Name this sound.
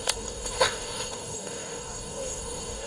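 child voice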